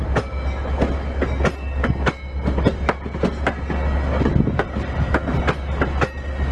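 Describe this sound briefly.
Metra commuter train departing.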